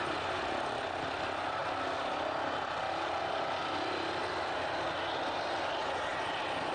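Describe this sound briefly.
Airbus H145 D3 (ACH145) five-bladed helicopter hovering low. Its twin turbine engines and fenestron tail rotor give a steady whine over the rotor noise.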